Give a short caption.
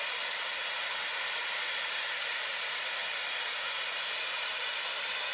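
Steam locomotive blowing off steam through its safety valves: a loud, steady, roaring hiss that hardly varies.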